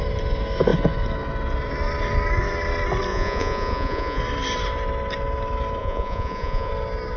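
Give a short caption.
WPL C24 1/16-scale RC crawler's small brushed electric motor and gearbox whining as the truck crawls over sand and rock, a steady high hum whose pitch wavers slightly with throttle. A low rumbling noise sits underneath.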